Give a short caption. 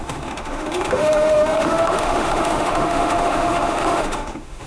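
Bernina domestic sewing machine stitching in a steady run while free-motion quilting.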